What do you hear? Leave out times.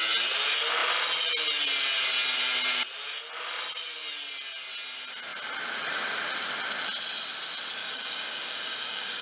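Angle grinder with a thin cutoff wheel cutting through leaf-spring steel, its motor tone dipping in pitch a few times as the wheel bites.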